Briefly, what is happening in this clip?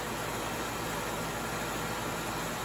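A box fan lying on an outdoor central air-conditioner condensing unit hums steadily.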